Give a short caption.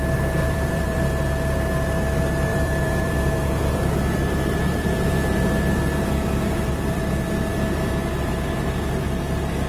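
Steady noise of a helicopter in flight heard inside its cabin: a low rumble with two high, steady whining tones over it.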